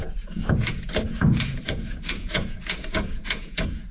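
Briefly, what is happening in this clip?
Hand ratchet wrench clicking in quick, repeated strokes on a bolt under the truck, with a few dull metal knocks in between.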